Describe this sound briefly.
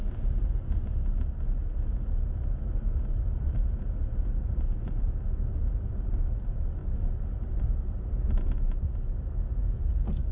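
Car driving, heard from inside the cabin: a steady low rumble of engine and road noise.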